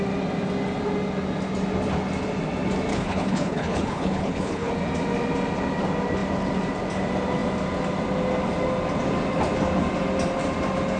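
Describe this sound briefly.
Comeng electric train heard inside the carriage while under way: a motor whine climbing slowly and steadily in pitch as the train gathers speed, over a steady hum and rolling noise, with scattered light clicks from the wheels on the rails.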